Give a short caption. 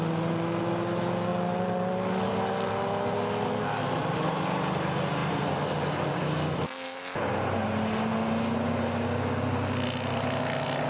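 TVR Griffith 400 race car's Ford V8 under hard acceleration. The engine note climbs steadily through each gear and drops back at every upshift.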